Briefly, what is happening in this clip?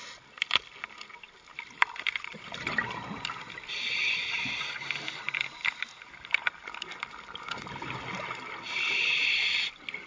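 Scuba diver's regulator breathing underwater.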